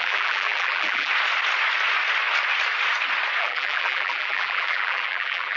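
Live audience applauding steadily in a large hall, easing a little near the end.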